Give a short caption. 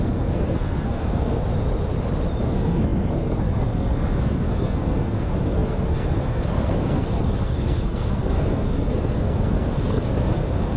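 Steady wind buffeting the microphone of a roof-mounted GoPro Hero10 on a moving car: a dense, even low rumble.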